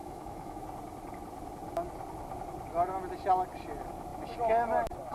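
Short voiced calls, twice, about three and four and a half seconds in, over a steady low hum.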